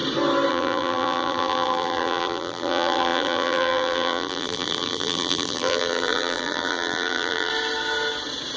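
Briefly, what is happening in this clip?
Freight locomotive air horn sounding three blasts.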